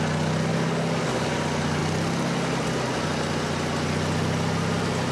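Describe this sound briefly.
The engine of a Mighty Mite band sawmill running under load as its band saw rips a squared Alaska yellow cedar log lengthwise.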